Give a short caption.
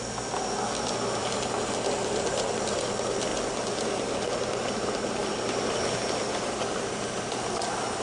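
N-scale model train, a Minitrix Köf shunter with four silo wagons, running past: a light continuous rattle and clicking of small wheels on the track.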